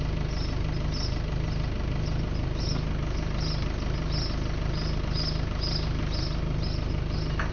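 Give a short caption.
An engine running steadily at idle.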